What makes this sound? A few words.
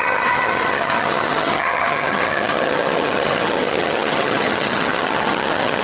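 dog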